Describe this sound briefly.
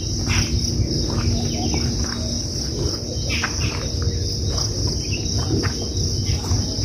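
Insects droning steadily in woodland, one unbroken high-pitched chorus, with scattered faint clicks and a low steady hum underneath.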